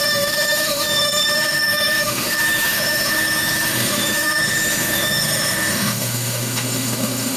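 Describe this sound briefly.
Bandsaw running steadily, its motor humming and whining while the blade cuts a thin 1/8-inch board template. The upper tones shift a little as the piece is fed around the curve.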